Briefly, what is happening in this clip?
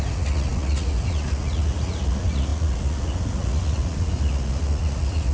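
Small birds chirping, many short falling chirps scattered throughout, over a steady low rumble.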